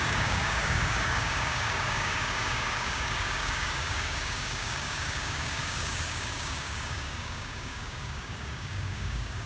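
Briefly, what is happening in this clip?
Steady rain during a thunderstorm, heard as an even hiss.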